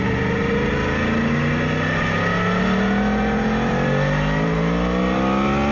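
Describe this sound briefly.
Yamaha MT-10's inline-four engine running hard up a mountain road.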